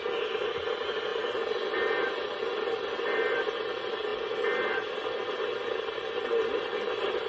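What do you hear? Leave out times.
Weather radio receiver hissing with heavy static.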